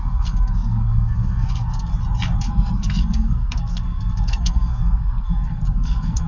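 Close-up eating sounds: chewing and lip smacks on a fish sandwich, with many short irregular clicks and the handling of paper food packaging, over a steady low hum.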